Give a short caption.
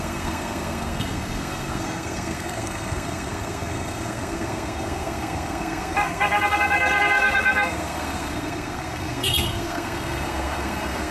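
Traffic on a hairpin bend: the engines of passing motorcycles and small trucks run steadily.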